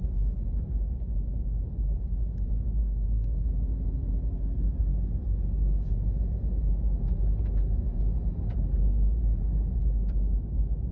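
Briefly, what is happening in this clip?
Cabin sound of a 2018 Toyota 4Runner Off Road driving fast on a gravel road: a steady, loud, low rumble of tyres and drivetrain, with scattered sharp clicks.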